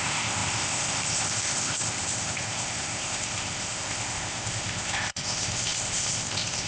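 Moong dal pakoras deep-frying in hot oil: a faint, steady sizzle with small scattered crackles.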